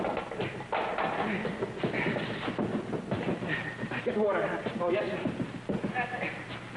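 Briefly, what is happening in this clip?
A physical scuffle: repeated thuds, knocks and shuffling footfalls as people grapple.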